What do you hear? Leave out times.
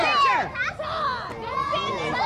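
Many high-pitched voices of players and spectators talking and calling out over one another, a dense babble with no single clear speaker.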